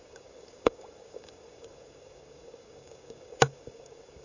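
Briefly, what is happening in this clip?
Rain falling on swamp water.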